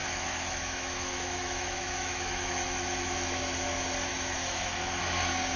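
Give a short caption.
Align T-Rex 450 V2 electric radio-controlled helicopter in flight.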